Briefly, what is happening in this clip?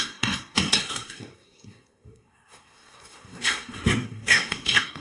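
Metal spoon and fork scraping and clinking against a ceramic plate as the last of the sauce is scraped up. There are three long runs of quick scrapes and clinks.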